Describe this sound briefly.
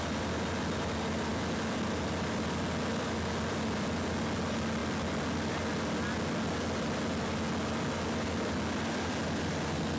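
Single-engine light aircraft's piston engine and propeller running steadily in level flight, loud from inside the cockpit, with rushing air noise mixed in.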